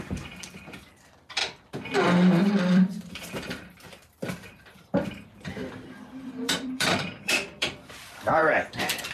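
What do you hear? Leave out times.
Irregular knocks and clatter in a small wooden workshop: footsteps on a plank floor, things being handled and a door being shut, with a few indistinct vocal sounds.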